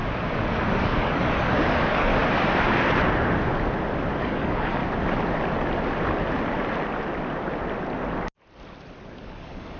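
Steady rush of ocean surf breaking and washing across a shallow reef flat. It cuts off suddenly about eight and a half seconds in, then fades back up.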